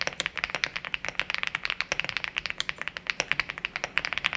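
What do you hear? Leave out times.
Continuous fast typing on an EVO80 custom mechanical keyboard fitted with HMX Azure switches on an FR4 plate: a dense, steady stream of keystroke clacks.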